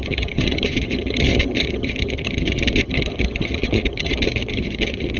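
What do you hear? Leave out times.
Mountain bike rolling fast over a dirt trail: a steady rush of noise with the bike rattling over the bumps.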